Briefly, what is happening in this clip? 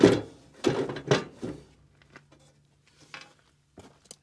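Hand tools and loose metal parts clinking, knocking and clattering as bolts and parts are worked off a compact tractor.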